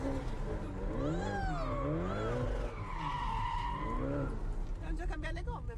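Ferrari Portofino's tyres squealing as the car slides round a roundabout, the squeal wavering up and down in pitch and loudest a little past halfway, over the steady drone of its twin-turbo V8.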